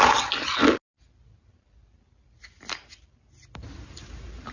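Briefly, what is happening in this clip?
Baked clay rolls being bitten and chewed close to the microphone: a run of dry, crisp crunches.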